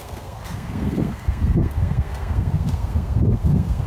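Low, uneven rumble on the microphone that starts about a second in and swells in a few stronger pulses.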